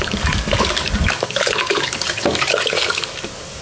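Sprite soda pouring from an upturned 1.5-litre plastic bottle into a tub of liquid, splashing and fizzing; the pour dies down a little after three seconds in.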